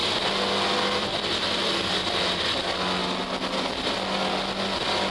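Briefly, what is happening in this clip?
Opel Kadett hillclimb race car's engine at high revs. First it is heard as the car approaches.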